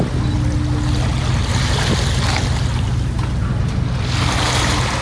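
Steady low drone of a whale-safari boat's engine over the wash of the sea, with wind on the microphone; a louder rush of noise comes about four seconds in.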